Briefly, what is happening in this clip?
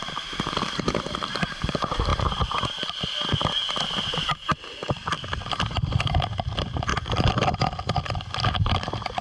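Waterfall water rushing and splashing.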